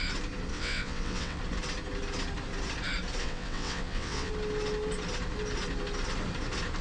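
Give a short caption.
Shay geared steam locomotive working along the line, heard from the cab: a quick, even beat of exhaust chuffs with the clatter of the running gear.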